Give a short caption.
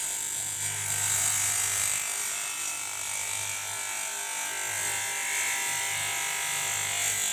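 Thick CR plastic eyeglass lens being cut down by hand against the spinning wheel of a small electric bench motor: a loud, steady grinding hiss over the motor's low hum.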